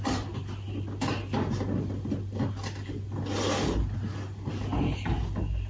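Clothes rustling, with a few light clicks and knocks, as dry laundry is pulled off a washing line and gathered up in the arms.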